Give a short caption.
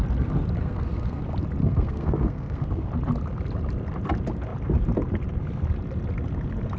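Steady wind and choppy water against a small boat's hull, with a few scattered knocks.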